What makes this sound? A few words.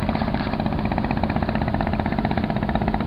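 engine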